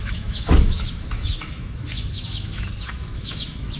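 Small birds chirping repeatedly in short high notes over a steady low outdoor rumble, with one brief louder low sound about a second in.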